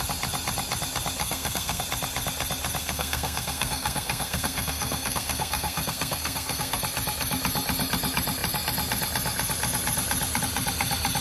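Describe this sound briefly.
Stuart Score twin-cylinder model steam engine running steadily on compressed air: a fast, even beat of air exhausting from the cylinders with light mechanical clatter and hiss.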